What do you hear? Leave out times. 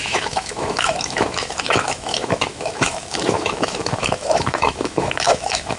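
Close-miked eating: repeated crunchy bites and chewing, a dense, irregular run of crisp snaps and crackles.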